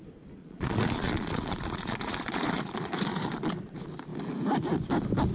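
Loud rustling and crackling starting about a second in: a jacket and gear rubbing against a chest-mounted camera as the gear is handled, with dry pine needles crunching.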